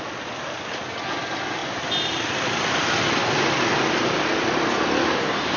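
Motorbike riding through town traffic: steady engine, tyre and air noise that grows louder about one and a half seconds in, with a short high-pitched beep at about the same moment.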